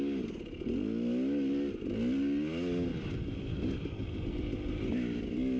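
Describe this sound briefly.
KTM dirt bike engine running under a rider on a trail, its pitch rising and falling again and again as the throttle is opened and rolled off.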